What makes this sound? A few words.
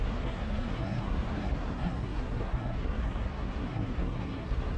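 car road noise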